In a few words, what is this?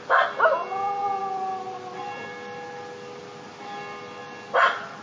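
dog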